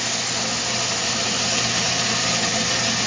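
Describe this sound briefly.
Hot broth poured into a pot of rice just browned in hot oil, hissing and sizzling as it boils up in a cloud of steam.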